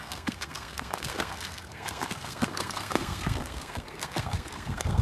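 Samoyeds wading through shallow water over rocks, with light splashing and trickling. Wind starts buffeting the microphone near the end.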